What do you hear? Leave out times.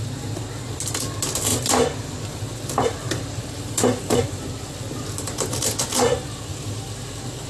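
Irregular sharp clicks and knocks of a wooden spatula against the pan as a dry Maggi noodle cake is broken up and pushed into simmering water, over a steady low hum.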